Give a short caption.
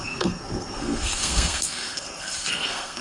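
Steady insect drone, cricket-like.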